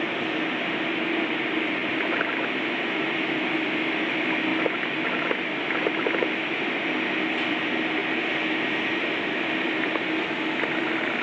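Steady hum and hiss of running kitchen ventilation and refrigeration equipment, with a few faint light taps about halfway through.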